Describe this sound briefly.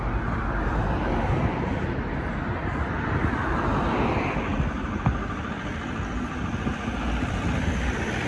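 Road traffic on a street.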